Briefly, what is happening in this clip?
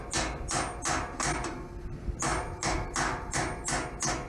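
Hand-forged blacksmith's hammer striking steel, hammering a steel part into a bend.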